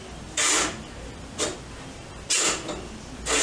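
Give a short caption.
Curtains pulled along their rail.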